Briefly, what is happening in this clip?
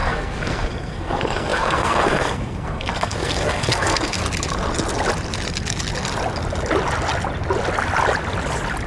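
Spinning reel being cranked in short spells, with small waves lapping at the shoreline and scattered sharp clicks from handling the rod and reel.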